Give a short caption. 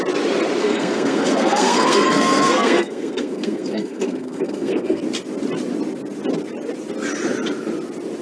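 Tram running on its rails, a steady rumble heard from inside the car.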